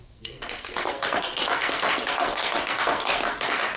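Audience applauding, starting about half a second in and building to a steady patter of many hands clapping.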